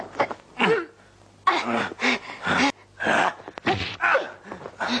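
Short shouts, grunts and cries from people fighting in an old film's soundtrack, with a couple of sharp smacks about four seconds in and a low steady hum underneath.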